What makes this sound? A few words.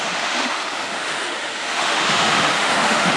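sea waves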